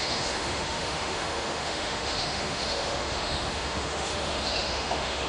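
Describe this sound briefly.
Steady outdoor background noise with faint, short, high chirps now and then.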